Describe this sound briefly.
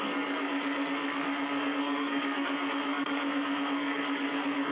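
Steady hiss with a constant low hum from an open space-to-ground radio channel during a spacewalk.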